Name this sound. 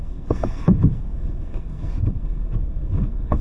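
car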